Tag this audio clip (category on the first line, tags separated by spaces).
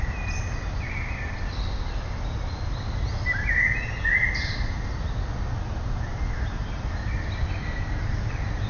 Soundscapes > Nature
data-to-sound Dendrophone phenological-recording field-recording artistic-intervention weather-data natural-soundscape sound-installation raspberry-pi modified-soundscape alice-holt-forest nature soundscape